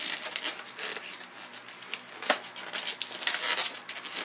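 Hands rubbing and handling inflated latex twisting balloons while tying the uninflated tail of one around the other: irregular rustling with one sharp click about two seconds in and a smaller one near the end.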